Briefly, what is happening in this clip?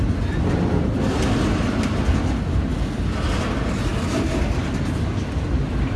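Freight train of flatcars loaded with trailers rolling past close by: a steady rumble and rattle of steel wheels on the rails, with a few faint clanks.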